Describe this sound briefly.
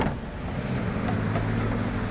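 A car engine running steadily, its hum shifting in pitch now and then.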